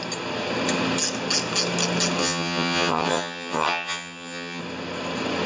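Small metal clicks from a wrench working the bowl nut off a Tecumseh snowblower carburetor, then a few sharper metal knocks about three seconds in.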